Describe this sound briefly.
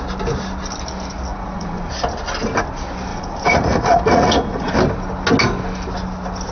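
Metal boiler parts being handled: scattered knocks, scrapes and rattles as the fan hood and flue elbow are worked back into the boiler's sheet-metal casing, over a faint steady low hum.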